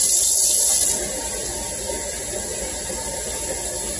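Kitchen tap running cold water at the sink to fill an empty wine bottle; the loud hiss of the stream drops away about a second in, leaving a low steady hush.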